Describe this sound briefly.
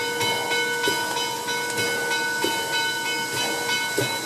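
Steady steam hiss in the cab of a 1901 Pennsylvania Railroad 0-6-0 switch engine. About half way in, its steam whistle sounds three short blasts.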